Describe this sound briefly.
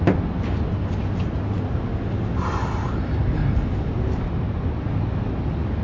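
Outdoor ambience: a steady low rumble.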